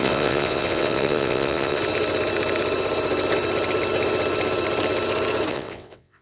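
Electric sewing machine stitching at a steady speed, the needle going up and down rapidly over a constant motor whine. It stops about five and a half seconds in.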